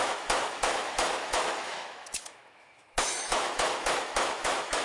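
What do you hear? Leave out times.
Shot timer beep.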